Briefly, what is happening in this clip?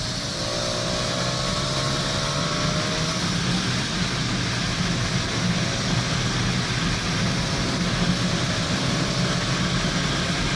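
Motorcycle engine running steadily at riding speed under a heavy rush of wind on the on-board microphone, the engine note rising briefly a few times.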